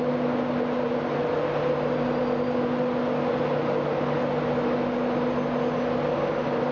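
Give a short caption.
Class 91 electric locomotive standing at the platform with its cooling fans and electrics running: a steady hum at several fixed pitches over a whirring rush.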